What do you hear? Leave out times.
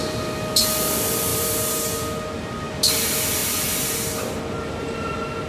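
Timber conveyor line machinery running with a steady hum and several held tones.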